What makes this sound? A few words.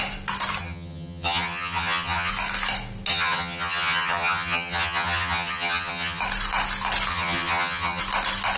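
spoon stirring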